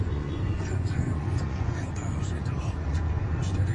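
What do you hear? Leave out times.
Steady low rumble of road and engine noise inside a car's cabin at freeway speed, with a radio announcer's voice faint underneath.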